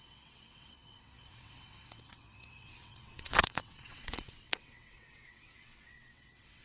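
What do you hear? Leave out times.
A few sharp taps and knocks from fingers handling a smartphone.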